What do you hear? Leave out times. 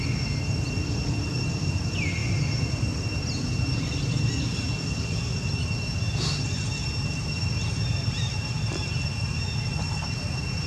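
Outdoor ambience: a steady high insect drone holding two pitches over a low steady rumble.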